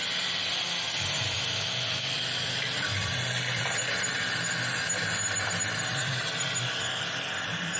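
Toy remote-control excavator's small geared electric motors whirring as it drives and turns on its tracks over gravel, with scattered small clicks.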